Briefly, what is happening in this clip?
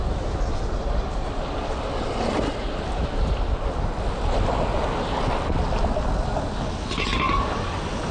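Wind buffeting the microphone of a camera on a moving road bike, over city street noise.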